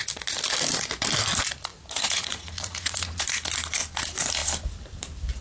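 Foil booster-pack wrapper of Yu-Gi-Oh! trading cards being torn open and crinkled in the hands, a dense run of crackling. It dies down about four and a half seconds in as the cards come out.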